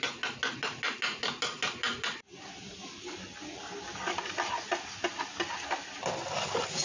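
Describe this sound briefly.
Yogurt being beaten in a stainless steel bowl.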